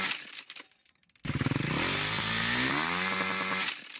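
An engine held at very high revs, its pitch climbing, then stopping abruptly with a few rattling clicks as it dies. The same rev-and-cut-off sequence is heard twice, with a second of near silence between.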